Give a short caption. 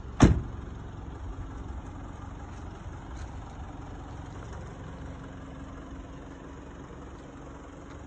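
Nissan Pathfinder's engine idling steadily, with car doors slammed shut.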